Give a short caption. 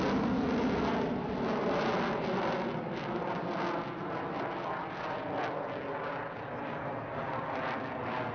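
Loud jet noise of a Mitsubishi F-2 fighter's single F110 turbofan engine as the jet flies overhead. The pitch sweeps and shifts as it passes.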